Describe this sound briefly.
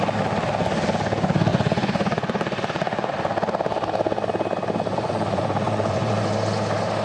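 HH-3F Pelican helicopter flying past low, its main and tail rotors and twin turboshaft engines making a steady, loud beat.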